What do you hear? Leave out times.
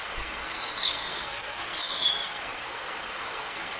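Outdoor nature ambience: a steady, even rush of background noise with three brief clusters of high bird chirps spread through it.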